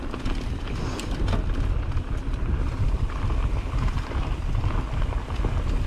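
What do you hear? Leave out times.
Wind buffeting the microphone during a fast mountain-bike descent, with a continuous rush of tyres rolling over loose dirt and scattered knocks and rattles from the trail.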